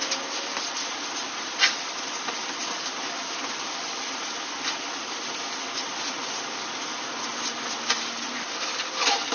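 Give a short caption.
A hand trowel scraping and pushing wet concrete in gritty rubbing strokes, many short and irregular.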